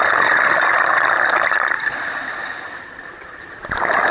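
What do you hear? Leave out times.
Scuba diver breathing through a regulator underwater.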